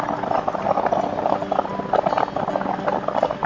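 Cruiser motorcycle engine running steadily at cruising speed, with an uneven crackling rumble over it.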